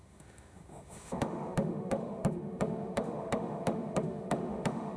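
A sander starts working over a cured fibreglass deck about a second in, knocking down ridges in the peel-ply texture. It makes a steady scrubbing noise with a sharp knock about three times a second.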